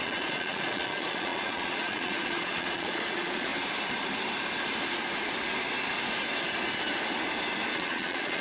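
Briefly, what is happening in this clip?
Passenger coaches of an express train, hauled by an EP20 electric locomotive, passing at speed: a continuous rush of steel wheels on rail with scattered clicks over the rail joints.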